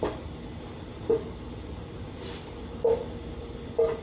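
Four light clinks of kitchenware, irregularly spaced about a second apart, each with a short ring; the one about three seconds in is loudest. Under them is the faint steady hiss of a lit gas burner.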